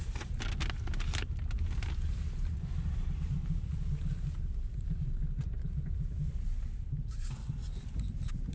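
Steady low engine and road rumble inside a moving car's cabin. Short bursts of rustling and small knocks about half a second in and again about seven and a half seconds in come from the camera being moved against bags and seats.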